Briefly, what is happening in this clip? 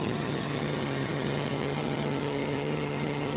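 A 305 sprint car's V8 engine at racing speed, heard from the cockpit. Its pitch holds steady down each straight and drops.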